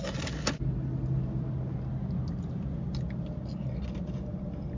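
Cheez-It Snap'd cheese crackers bitten with two sharp crunches in the first second, then faint crunchy chewing over a low steady hum.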